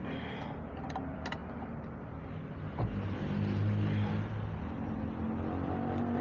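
A few sharp metal clicks and a knock from a wrench working a metal pipe fitting on a water pump, over the low hum of an engine running, which grows louder about three seconds in.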